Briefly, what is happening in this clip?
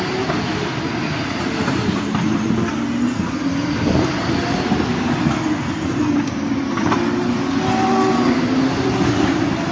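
Formula 1 car engines heard from afar, their pitch climbing again and again as they accelerate, dropping back at each gear change.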